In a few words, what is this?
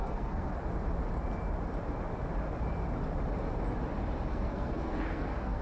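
traffic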